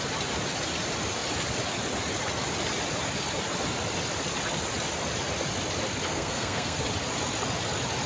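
Shallow stream flowing over rocks: a steady, even rushing of water.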